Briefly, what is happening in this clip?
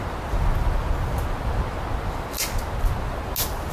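Movement through dry forest litter.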